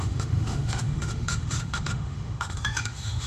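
Metal spoon scraping and clinking against the inside of an opened tuna can, working the tuna out: a quick, irregular run of sharp clinks and scrapes, some with a brief metallic ring. A steady low rumble sits underneath.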